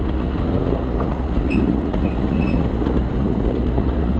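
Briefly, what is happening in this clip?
Narrow-gauge Alishan Forest Railway train running steadily along the track, a continuous rumble of wheels on rail and running gear.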